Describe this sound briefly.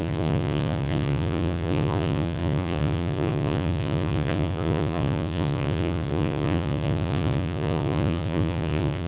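Kenmore dishwasher running its wash cycle: a steady motor hum with water spraying inside the tub.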